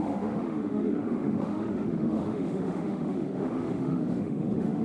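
Several racing underbone (bebek) motorcycle engines running hard at once on a dirt track. Their pitches overlap and rise and fall as the riders open and close the throttle through jumps and corners.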